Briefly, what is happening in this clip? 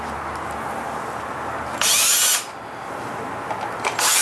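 Cordless drill/driver backing out a Phillips screw from under the grinder's foot.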